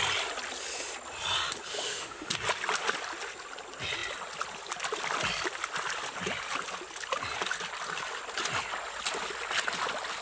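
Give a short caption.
Stream water splashing and sloshing in irregular bursts as hands scoop and rub water over a pig carcass, rinsing it in the shallows.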